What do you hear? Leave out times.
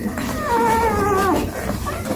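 Twelve-day-old Dalmatian puppies whimpering and squeaking while they nurse, many short, wavering calls one after another.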